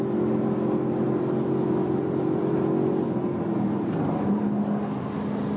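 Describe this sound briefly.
Chevrolet Camaro SS's 6.2-litre V8 heard from inside the cabin at motorway speed.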